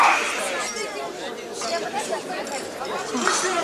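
Low, indistinct chatter of background voices in a restaurant, with no single voice standing out.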